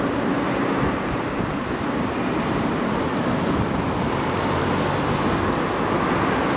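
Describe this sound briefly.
Steady road traffic noise from cars passing through a wide multi-lane intersection, mixed with wind on the microphone.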